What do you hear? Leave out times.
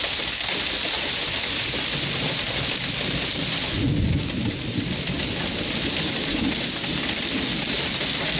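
Steady rain falling, an even hiss throughout, with two short low rumbles.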